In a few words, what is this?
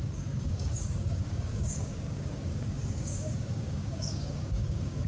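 animal calls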